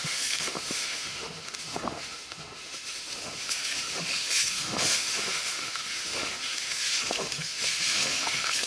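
Dense brush and branches swishing and scraping against a hiker as he pushes through on foot, with frequent sharp clicks and snaps of twigs and hiking poles.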